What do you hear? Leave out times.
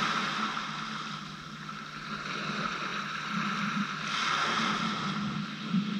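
Small waves washing onto the beach.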